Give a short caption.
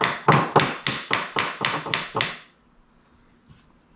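Small hammer tapping on wooden boards, tapping them into line: a quick run of about a dozen light blows, a pause.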